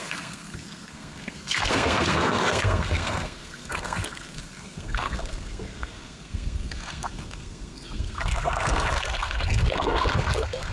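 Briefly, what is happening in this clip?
Kayak paddle strokes splashing and dripping in river water, coming in irregular surges over a low rumble.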